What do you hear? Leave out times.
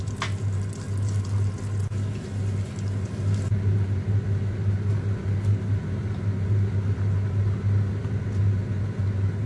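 Egg-white and cornstarch coated king crab legs frying in hot oil in a pan.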